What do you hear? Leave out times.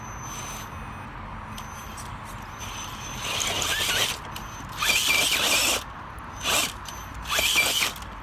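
Traxxas TRX-4 RC crawler's electric motor and geared drivetrain whining in short bursts of throttle as the truck climbs over cobblestone curbs, with a few rising whines as it speeds up.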